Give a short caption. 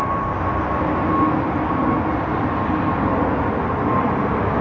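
Twin-engine jet airliner climbing out after takeoff overhead.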